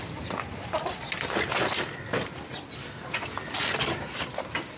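Chickens clucking in short, scattered calls, with a few sharp clicks, the loudest about four seconds in.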